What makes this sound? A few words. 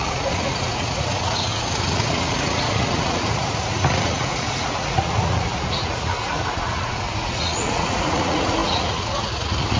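vehicle engine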